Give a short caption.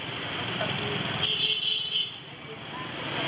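Motorbike and scooter traffic passing close by on a busy street, small engines running.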